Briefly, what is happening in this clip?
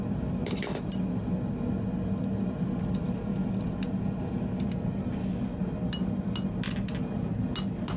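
Hand hammer peening a hot rivet that joins a copper spatula blade to a steel handle on a steel vise. A few scattered metal clinks come first as the parts are set in place.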